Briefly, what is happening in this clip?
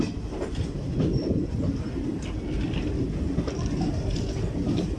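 Passenger train running along the track, heard from an open coach door: a steady rumble with irregular clacks of the wheels over the rails.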